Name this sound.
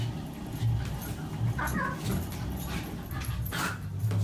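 dog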